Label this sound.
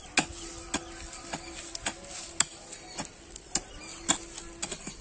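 hoe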